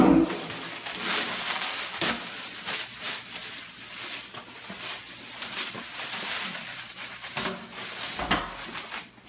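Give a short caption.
Clear plastic stretch wrap being pulled off a stainless-steel honey extractor drum and bunched up by hand: continuous crinkling and crackling.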